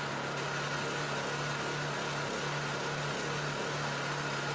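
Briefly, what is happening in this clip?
Honda EU2000i inverter generator's small single-cylinder four-stroke engine running steadily on propane fed through an adjustable regulator.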